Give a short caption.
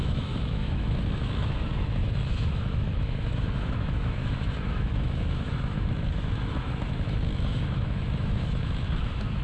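Tandem paramotor's engine and propeller running steadily in flight, a continuous low drone.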